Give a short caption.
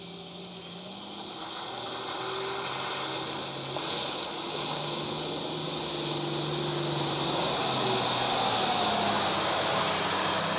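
Off-road 4x4 SUV engine working under throttle as it drives through a muddy pond and out onto grass, its pitch rising and falling with the revs.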